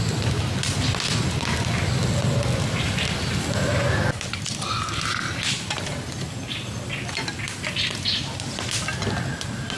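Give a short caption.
Wood fire of split sticks burning around bamboo tubes, crackling with frequent sharp snaps and pops, along with knocks of firewood being laid on.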